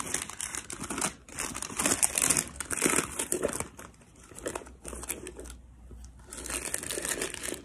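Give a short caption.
Paper and plastic shopping bags crinkling and rustling in irregular bursts as they are rummaged through by hand.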